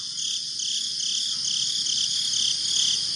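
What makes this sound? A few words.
chirping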